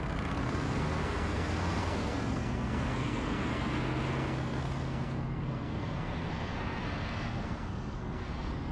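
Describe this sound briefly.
Car driving at highway speed: steady tyre and road noise.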